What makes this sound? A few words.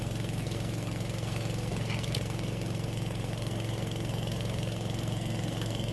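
engine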